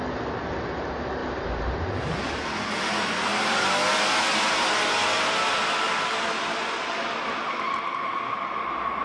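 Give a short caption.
1970 Chevrolet Nova Yenko Deuce's LT-1 350 small-block V8 revving hard while the rear tyres spin and squeal in a long burnout. The engine note falls and climbs again a couple of times.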